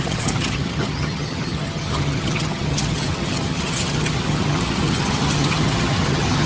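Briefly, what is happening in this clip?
Dry leaves and twigs rustling and crackling as the phone and a hand move close over the leaf litter.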